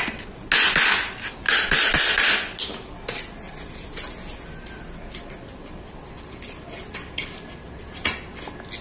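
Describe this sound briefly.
A nail gripped in pliers being knocked through 9 mm plywood to punch a starter hole for a manual fretsaw blade.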